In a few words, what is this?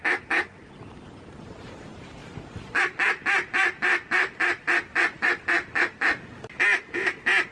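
duck call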